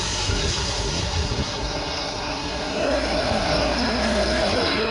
Soundscapes > Urban
A tram passing the recorder in a roundabout. The sound of the tram can be heard. Recorded on a Samsung Galaxy A54 5G. The recording was made during a windy and rainy afternoon in Tampere.
city, passing, tram